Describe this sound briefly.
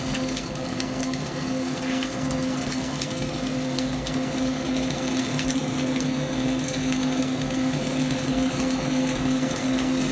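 A few quick taps of a chipping hammer on the steel plate.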